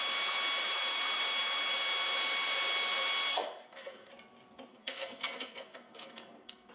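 A power ratchet on a long extension spins out an inspection-plate bolt under the bellhousing: a steady whine over a hiss that cuts off sharply about three and a half seconds in. Light metallic clicks and clatter of the tool and loosened bolt follow.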